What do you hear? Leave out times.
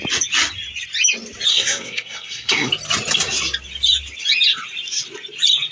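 Caged lovebirds and cockatiels chirping and squawking without a break, many high-pitched calls overlapping, with a few low knocks now and then.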